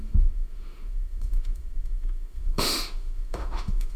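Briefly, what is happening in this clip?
Handling noise from a small plastic phono cartridge turned over in the fingers: scattered clicks and knocks.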